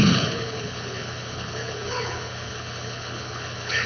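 A short breath out, picked up by the microphone just after the start, then near silence over a steady low hum.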